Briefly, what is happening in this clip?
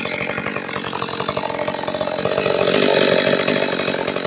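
Woods-ported Stihl MS400C two-stroke chainsaw finishing a cut at full throttle.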